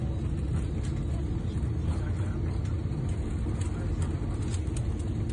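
Airliner cabin noise as the plane rolls down the runway after touchdown: a loud, steady low rumble of the engines and the wheels on the runway.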